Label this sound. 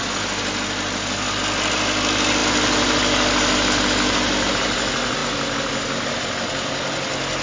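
car engine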